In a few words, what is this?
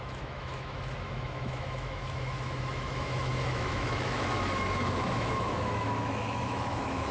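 freight train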